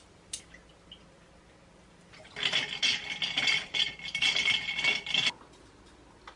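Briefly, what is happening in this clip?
Kitchen sounds while making iced coffee.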